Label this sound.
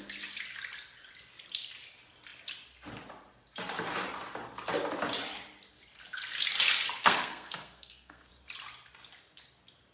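pouring water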